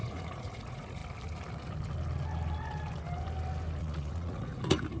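Stir-fried vegetables simmering in a steel pot, a steady bubbling hiss, with one sharp metallic click near the end.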